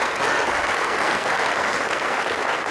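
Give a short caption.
Audience applauding: dense, steady clapping from a full hall.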